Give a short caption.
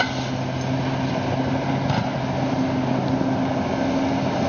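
Komatsu excavator-based log processor with a Titan 22 processor head, its diesel engine running steadily under hydraulic load.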